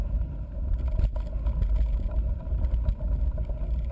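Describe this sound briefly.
Steady low rumble of a mountain bike rolling along a dirt road, picked up by a camera mounted on the front fork: wind on the microphone and tyre noise, with frequent small knocks and rattles from the bike.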